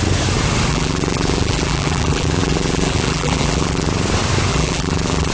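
Domestic cat purring softly and steadily, a faint low buzz that swells and fades about once a second.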